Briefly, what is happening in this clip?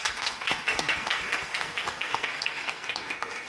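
Audience applauding.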